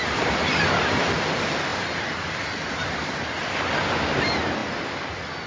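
Sea waves washing, swelling in quickly at the start and slowly ebbing away.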